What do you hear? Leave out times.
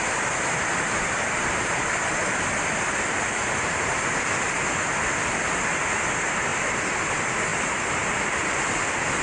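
Muddy flash-flood water rushing down a swollen river, steady and unbroken.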